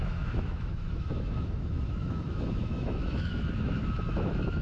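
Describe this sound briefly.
2007 GMC 2500 HD pickup's engine idling steadily.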